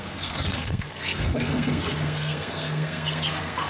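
Small aviary parrots chirping, short falling chirps repeating every few tenths of a second, with a burst of rustling and wing flapping about a second in.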